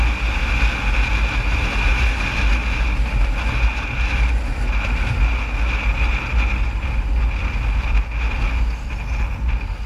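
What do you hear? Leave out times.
Motorcycle riding in traffic, heard from the rider's own microphone: heavy wind rumble with the engine and road noise running underneath.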